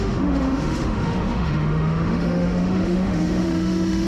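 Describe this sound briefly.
A drift car's engine heard from inside the cabin, revving up and down again and again through a drift run.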